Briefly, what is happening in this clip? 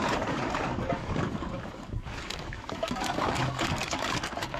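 Empty aluminium drink cans and plastic bottles clinking, clattering and crinkling as they are handled and tipped into a bulk bag, with rustling of the bag and the cardboard box.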